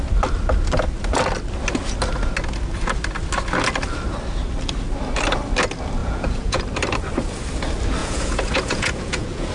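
Camera gear being handled on a tripod: irregular sharp clicks, knocks and small metallic rattles, a few of them ringing briefly, over a low steady rumble.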